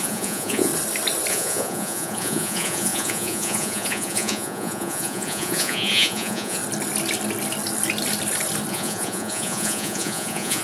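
Water running from a bathroom sink tap, splashing into the basin and over hands rinsing a lump of slime under the stream. The flow stops abruptly about a second before the end as the tap is turned off.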